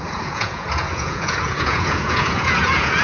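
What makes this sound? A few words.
toy train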